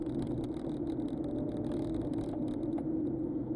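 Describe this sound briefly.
Steady engine and road noise of a car being driven, heard from inside the cabin.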